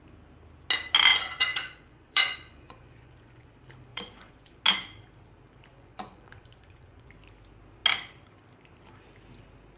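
Metal fork clinking against a glass mixing bowl while stirring chicken strips through a wet egg batter: sharp ringing clinks at irregular intervals, a quick cluster about half a second in, then single clinks every second or two.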